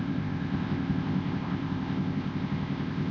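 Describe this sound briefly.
Honda VFR800 Interceptor's V4 engine idling steadily.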